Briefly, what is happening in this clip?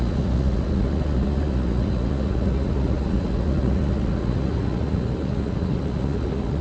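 Steady car cabin noise while driving slowly in traffic: a low rumble of engine and tyres on a wet road.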